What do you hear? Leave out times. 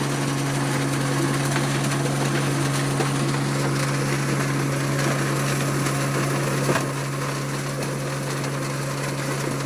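Road milling machine working: a steady low engine hum over a continuous grinding noise as its cutter works through the road surface.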